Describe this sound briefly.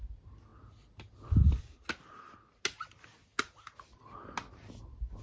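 Handling noise: a plastic CD jewel case being turned over and set down on a fabric bedspread, giving scattered sharp clicks and taps, soft rustling and a few dull thumps.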